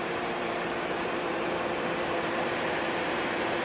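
Giraffe Tools Grandfalls Pro electric pressure washer running at full pressure with the trigger held. It gives a steady motor-and-pump hum under a broad spray hiss while its outlet gauge reads about 1700 PSI.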